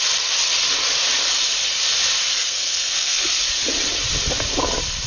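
Water hitting hot ghee in a metal kadhai of frying chicken, onions and spices: a loud steaming hiss that slowly eases. Near the end come a few knocks and scrapes of the ladle stirring in the pan.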